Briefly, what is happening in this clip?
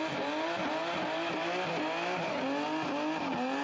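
Infiniti G sedan's V6 engine revving hard during a burnout, with the spinning rear tyre squealing on the asphalt.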